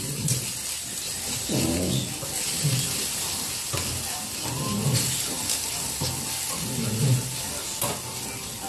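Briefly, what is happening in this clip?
Meat sizzling on a tabletop grill grate, with sharp clicks of metal tongs as the pieces are turned.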